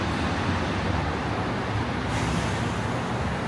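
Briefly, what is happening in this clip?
Motor traffic on a city street.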